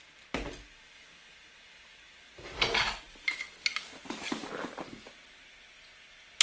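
Scattered sharp clicks and short, light clattering knocks: single clicks near the start and about half a second in, a cluster of clatter through the middle, and three sharper clicks near the end.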